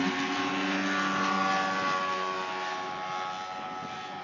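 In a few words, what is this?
model aircraft engine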